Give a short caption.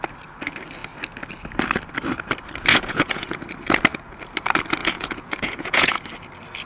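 Clicks, knocks and rubbing as a keychain spy camera mounted on a Hot Wheels Sizzlers toy car is handled, fingers brushing right against its microphone. In the later part there are louder stretches of rough noise with a steady high whine.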